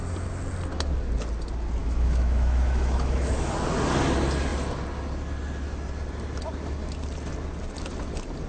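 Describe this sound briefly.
Road traffic heard from a moving bicycle, with a steady low wind rumble on the microphone.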